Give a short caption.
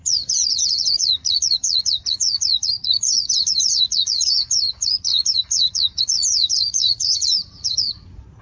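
A white-eye singing: three long bouts of rapid, high warbling.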